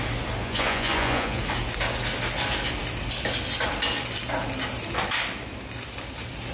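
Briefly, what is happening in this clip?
CO2 gas-shielded arc welding (MAG) on a steel H-beam corner joint: the arc gives a steady frying crackle, with sharper pops of spatter here and there.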